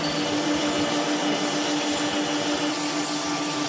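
Metalworking machine tool running steadily while cutting metal: an even mechanical hiss with a constant pitched hum.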